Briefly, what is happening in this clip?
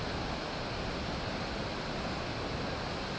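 Fukuroda Falls, a wide multi-tiered waterfall, pouring over rock: a loud, steady rush of falling water.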